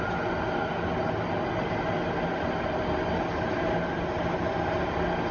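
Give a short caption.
Stadler Tango tram running on rails, heard from the driver's cab: a steady rumble of wheels and running gear.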